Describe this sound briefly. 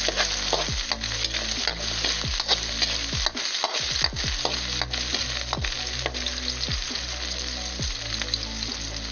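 Garlic and onion sautéing in hot oil: a steady sizzle.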